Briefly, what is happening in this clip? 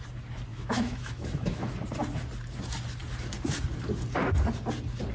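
Three-week-old Labradoodle puppies and their mother moving about on the bedding of a whelping box.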